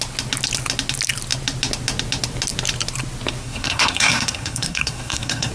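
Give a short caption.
Long acrylic fingernails tapping on a black plastic BlenderBottle shaker bottle: quick, irregular clicks in flurries.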